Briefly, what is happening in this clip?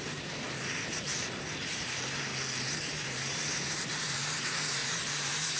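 Diesel pulling tractor running flat out under full load as it drags a weight-transfer sled, a loud steady drone held at one pitch.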